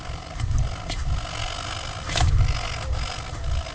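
Ballpoint pen scratching on printer paper in short shading strokes, with a dull low rumble underneath and a few sharper scratches about half a second, a second and two and a half seconds in.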